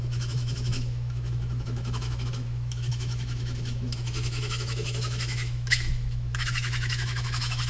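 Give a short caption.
Small hand file scraping along copper bus bars, scuffing off the oxidation to leave shiny spots so the solder will flow and stick. It comes in runs of strokes broken by several short pauses, over a steady low hum.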